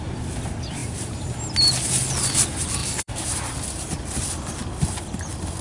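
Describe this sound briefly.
Buckskin mare and her week-old filly moving about on grass, soft hoof falls.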